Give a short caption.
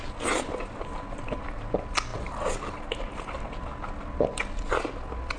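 Close-miked biting and chewing of a sauce-coated roasted green chili pepper, with irregular short mouth clicks and smacks.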